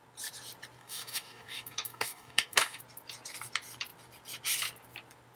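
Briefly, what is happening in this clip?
Hands handling a beaded quartz necklace and its description tag.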